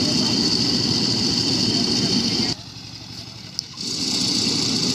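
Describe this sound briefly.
Engine of a walk-behind, power-tiller-operated paddy reaper running steadily under load as it cuts standing rice.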